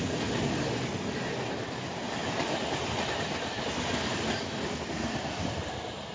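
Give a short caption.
LHB passenger train hauled by a WAP-7 electric locomotive passing close by at speed.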